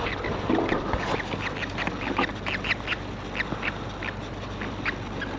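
Baby grebe chicks peeping while feeding: a rapid run of short, high calls, several a second.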